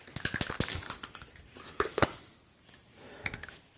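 Scattered light clicks and paper crinkling as a spray-paint can is handled over a sheet of newspaper, with one sharper click about two seconds in.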